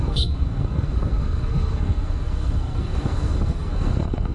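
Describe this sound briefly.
Wind buffeting the microphone on a moving motorcycle, a steady low rumble with vehicle noise beneath.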